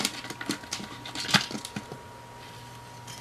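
Light, scattered clicks and knocks from a hand handling a freshly opened glass soda bottle, the sharpest about one and a half seconds in.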